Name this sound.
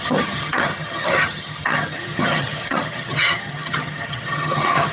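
spoon stirring pot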